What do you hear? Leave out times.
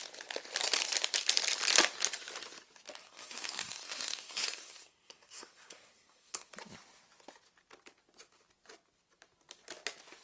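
Clear plastic blister packaging being handled and pulled open: crinkling and tearing plastic.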